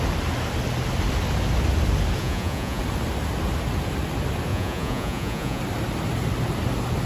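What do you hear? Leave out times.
Rushing river water pouring over rocks.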